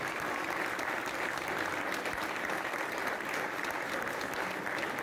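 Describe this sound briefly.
Audience applauding steadily: dense, even clapping from many hands.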